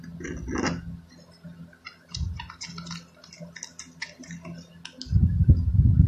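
Popsicle stick stirring sticky glue-and-toothpaste slime in a small plastic cup: a run of quick sticky clicks and smacks, thickest in the middle, with a loud low rumble about five seconds in.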